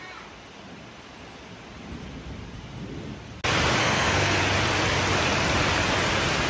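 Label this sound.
rain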